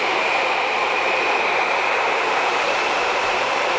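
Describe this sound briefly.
Tokyu 8500 series electric train pulling out of an underground station, its traction motors and cooling fans very loud, with a motor whine that rises slowly in pitch.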